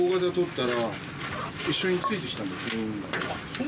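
Indistinct voices of people talking near the bench, with a few sharp clicks between about two and three and a half seconds in.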